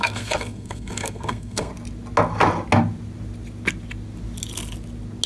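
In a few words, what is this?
plastic tray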